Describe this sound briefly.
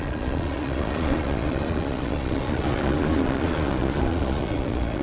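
Freight train cars (covered hoppers, tank cars and autoracks) rolling past: a steady rumble and clatter of steel wheels on the rails.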